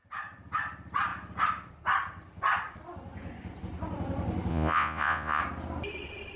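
A dog barking repeatedly in two runs of quick barks, over a low steady rumble.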